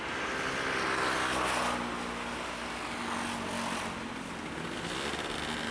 Ciaotou, Kaohsiung - Corner
Traffic Noise, Sony ECM-MS907, Sony Hi-MD MZ-RH1
高雄市 (Kaohsiung City), 中華民國, 29 March